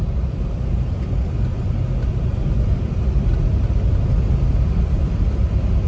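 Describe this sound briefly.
Steady low rumble of a car driving on a wet road, heard from inside the cabin: engine and tyre noise with no sharp events.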